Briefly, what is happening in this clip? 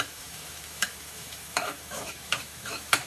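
Onion and garlic frying and sizzling in a pan while a spatula stirs them.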